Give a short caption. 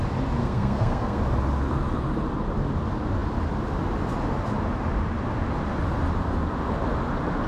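Road traffic on a city street.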